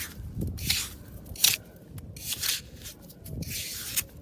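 A small metal hand shovel scraping and digging into wet beach sand in a run of quick strokes, about one or two a second.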